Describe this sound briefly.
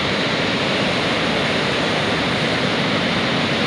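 Lake waves breaking on a sandy shore in a steady wash, with wind.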